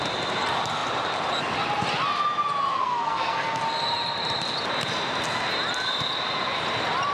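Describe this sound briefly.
Volleyball being played in a large, echoing hall: the steady din of many voices and players' calls, with scattered ball hits and short sneaker squeaks on the court.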